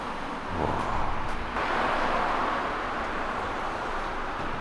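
Road traffic noise, with a vehicle going past that is loudest about a second in, over a steady hiss.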